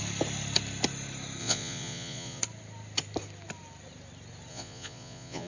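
Pickaxes striking stony soil while digging, about ten sharp, irregular strikes. A low engine hum in the background fades away over the first few seconds.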